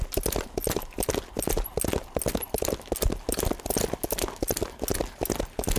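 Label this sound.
clicking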